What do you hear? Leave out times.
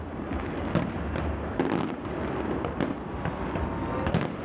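Aerial fireworks display: shells bursting one after another, many sharp bangs at irregular, closely spaced intervals over a continuous din of smaller reports.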